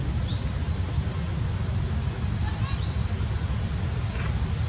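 Two short, high bird chirps, each falling quickly in pitch, about two and a half seconds apart. They sit over a steady low rumble and a faint high hiss.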